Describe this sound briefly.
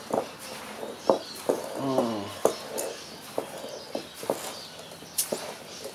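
Hands stirring a mix of sand, perlite and polystyrene beads in a glass bowl: irregular clicks and gritty scrapes of the grains against the glass.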